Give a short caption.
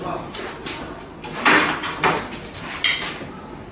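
Plates of food being set down on a glass turntable on a dining table: a few sharp clinks and knocks of china on glass, amid background voices.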